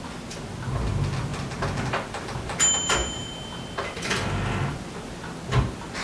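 A manual typewriter handled on a table: scattered clicks and knocks, with a sharp strike and one clear ringing ding about two and a half seconds in, a short scraping slide after it, and a dull thump near the end.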